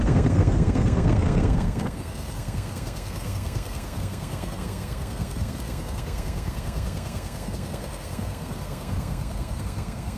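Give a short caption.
Rescue helicopter's rotor and engine noise heard from the open cabin door during a hoist: a loud, steady, heavy din.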